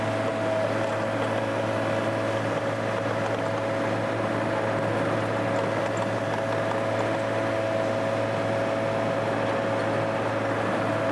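Mini excavator engine running steadily under work load, with a steady high whine over it, as the bucket is dragged through loose dirt to level a filled trench.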